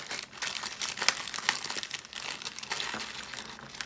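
Clear plastic packet of metal miniatures crinkling and crackling as it is handled, in a run of irregular sharp crackles.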